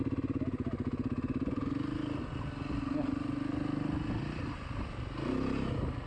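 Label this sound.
dirt bike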